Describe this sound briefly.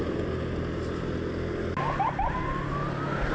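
Automatic motor scooter's engine running steadily under road noise.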